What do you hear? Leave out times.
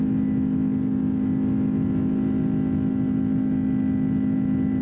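Cabin sound of a Boeing 767-300 climbing out after takeoff: its General Electric CF6 turbofan engines drone steadily, a strong low hum with a thin high whine above it and the rush of air around the fuselage.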